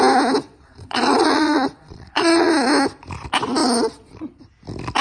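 A dog vocalizing: four calls of under a second each, their pitch bending up and down, then a shorter call near the end.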